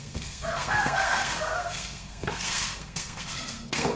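Plastic bubble-wrap packaging rustling as a styrofoam box is handled, with a click near the end. A held crowing call lasting about a second sounds behind it, starting just under a second in.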